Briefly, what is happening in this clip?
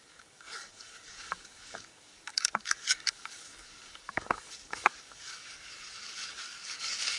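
Footsteps pushing through dry grass and brush, the brittle stalks rustling and crackling.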